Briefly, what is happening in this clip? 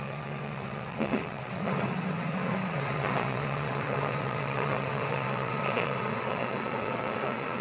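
KiHa 120 diesel railcar under way: a steady engine drone with wheels clicking over rail joints and a faint, slowly rising whine, heard inside a tunnel.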